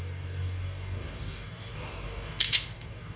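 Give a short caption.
Small parts being handled from a plastic organiser box of crimp terminals.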